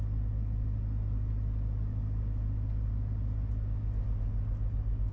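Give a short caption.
Big truck's diesel engine running steadily, a constant low drone heard from inside the cab while driving.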